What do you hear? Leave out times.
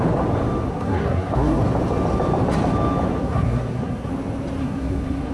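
Komatsu PC200 hydraulic excavator running under load as its bucket pushes and scrapes against a steel-clad tower, a dense rumble of diesel engine and straining metal.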